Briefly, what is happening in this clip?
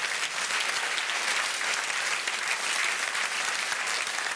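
A large live audience applauding, a dense, steady round of clapping.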